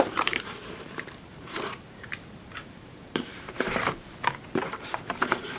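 Cardboard shipping case being handled: flaps rustling and scraping as they are pushed open, with scattered sharp clicks and crinkles, thickest in the second half, as a blister-packed toy car card is pulled out from between the dividers.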